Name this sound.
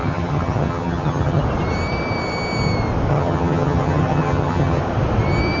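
bird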